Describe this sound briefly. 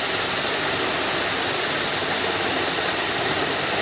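Steady, even hiss of background noise.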